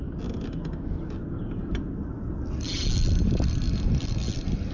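Steady wind rumble on the microphone, with a few light clicks early, then a loud burst of rubbing and knocking from about three seconds in to about four and a half seconds in as a hand grips the camera mount right at the microphone.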